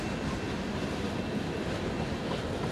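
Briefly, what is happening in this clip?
BNSF freight cars rolling past, with a steady rumble of steel wheels on rail.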